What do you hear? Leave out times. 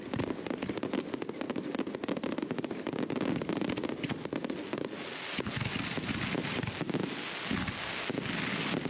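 Fireworks display.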